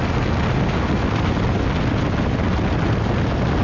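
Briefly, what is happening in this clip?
A 125 cc two-stroke shifter kart engine at racing speed, under heavy wind buffeting on the microphone.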